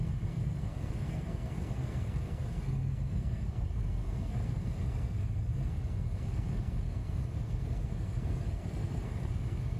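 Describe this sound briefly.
Car interior noise while driving on a snow-covered highway: a steady low rumble of engine and tyres.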